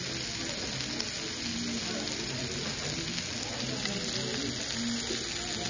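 Chicken fajitas with peppers and onions sizzling on a hot cast-iron fajita skillet: a steady crackling hiss.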